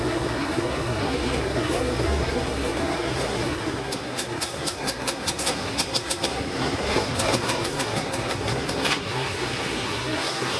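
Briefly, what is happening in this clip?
Old gear-cutting machine running while it cuts teeth into a stack of steel sprocket blanks.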